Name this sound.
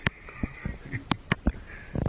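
clicks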